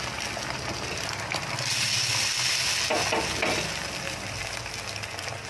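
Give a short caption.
Beaten egg with chopped onion sizzling as an omelette fries in the pan.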